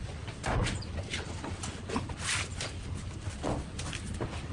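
A few short, sharp knocks and bumps of a heavy wooden log being handled and set onto a wood lathe, the loudest about half a second in and another near the end, over a low steady hum.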